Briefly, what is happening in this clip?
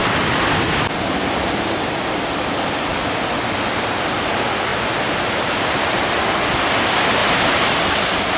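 Ocean surf breaking and washing over shoreline rocks: a steady, loud rush of waves.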